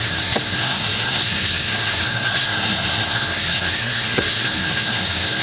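Jeep Wrangler YJ rock crawler's engine idling steadily while the Jeep sits stuck on a rock ledge, with two short sharp clicks, the louder one about four seconds in.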